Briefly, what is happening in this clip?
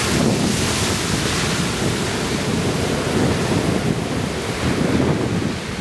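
Ocean surf breaking and washing up the sand, its hiss swelling and fading as each wave comes in, over a heavy low rumble of wind buffeting the microphone.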